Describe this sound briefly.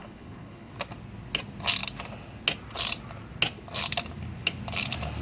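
Ratchet wrench on an extension clicking in short, irregular strokes as a new spark plug is tightened down in its plug well.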